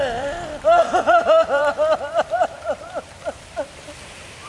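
A voice in a quick run of short rising-and-falling notes, about four a second, starting about half a second in and trailing off a little before the end.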